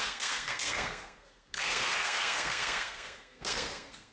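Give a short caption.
Hand clapping in call and response: one person claps short rhythms and a roomful of people claps them back.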